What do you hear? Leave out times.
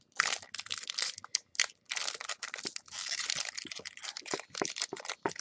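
Foil Yu-Gi-Oh booster-pack wrapper being twisted and torn open by hand: a run of irregular crinkles and crackles with brief pauses.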